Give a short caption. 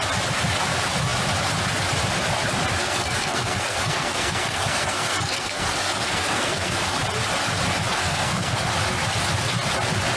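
Watermill: water pouring and splashing over a turning water wheel, a steady rushing with a churning low rumble underneath.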